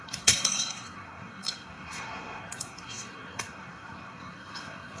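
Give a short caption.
Eating with a metal fork and spoon.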